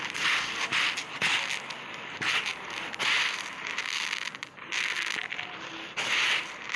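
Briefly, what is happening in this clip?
Uncooked rice grains pouring from a hand onto a heap of rice: a dry rustling hiss that swells and fades over and over as handfuls trickle down, with a few sharp ticks of grains landing.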